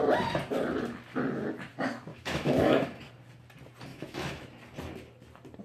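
Puppies play-growling as they wrestle, with about four loud rough growls in the first half, then quieter scuffling and clicks of paws on the floor.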